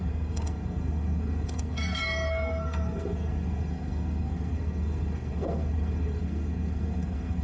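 A steel wrench strikes the compressor's metal cylinder head about two seconds in and rings for about a second, over a steady low hum. A few lighter metal clicks come before it, and a dull knock comes later.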